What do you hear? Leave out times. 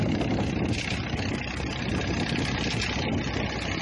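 Massey Ferguson 240 tractor's three-cylinder diesel engine running steadily to drive a belt-driven tubewell pump, mixed with the continuous gush of water pouring from a 6-inch delivery pipe into a concrete basin.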